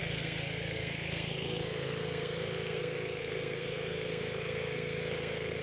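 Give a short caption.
Snapper 3100 psi gas pressure washer running under load, its Briggs & Stratton 900 series 205 cc engine holding a steady pitch while the wand blasts water onto concrete with a steady hiss.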